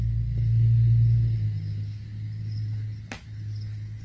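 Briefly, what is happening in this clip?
Young American Bully puppies whimpering and yipping.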